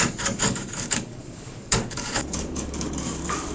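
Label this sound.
wood rasp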